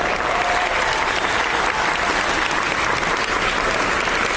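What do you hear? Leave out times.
Audience applauding steadily, with one person's hands clapping close by.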